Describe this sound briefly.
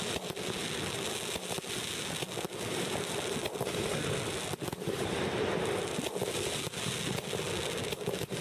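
Aerial fireworks going off in rapid succession: a dense barrage of bangs and crackling bursts.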